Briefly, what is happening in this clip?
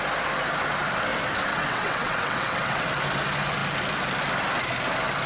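Scania R580 tractor unit's V8 diesel engine running as the truck drives past over a rough, muddy road.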